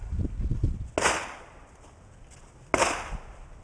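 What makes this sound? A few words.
gunshot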